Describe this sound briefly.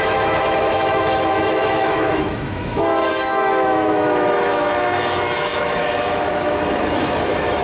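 Norfolk Southern GE Dash 9-44CW locomotive's K5LA air horn sounding.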